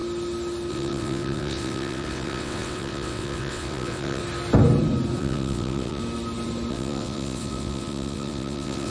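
Hydraulic scrap metal baler running with the steady hum of its hydraulic power unit, and one sudden loud bang about four seconds in as the baler's lid closes down onto the press box. After the bang the hum carries on at a lower pitch.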